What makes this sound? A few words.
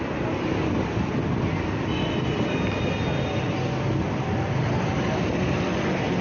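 traffic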